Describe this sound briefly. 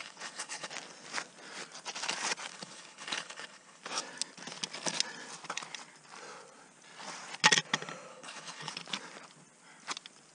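Ice tool picks being swung and struck into steep waterfall ice, a run of sharp thwacks with crunching and chipping of ice between them.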